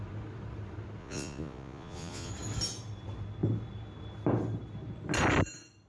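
Sharp metallic clanks and knocks of a sledgehammer and steel tools on a concrete workshop floor: four separate strikes, then a longer rattling clatter near the end, over a steady low hum.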